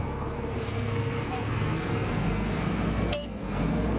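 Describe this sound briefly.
Heavy vehicle engine running steadily, heard from inside a city bus.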